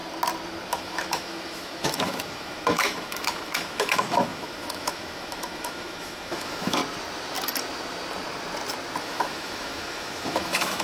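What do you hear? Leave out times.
Irregular small clicks and taps of 3D-printed plastic parts being popped off and handled on a flexible steel print sheet.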